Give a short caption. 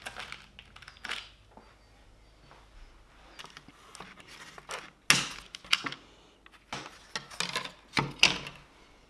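Thin plywood pieces of a flat-pack decorative tree being handled and slotted together: irregular light knocks, taps and scrapes of wood on wood and on the table, with some rustling.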